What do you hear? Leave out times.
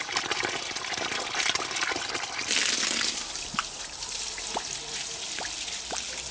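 Water running from an open garden hose and splashing onto thuja shrubs.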